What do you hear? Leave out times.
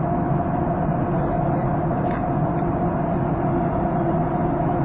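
Airliner cabin noise in flight: the steady drone of the jet engines and rushing air, with a constant hum running through it.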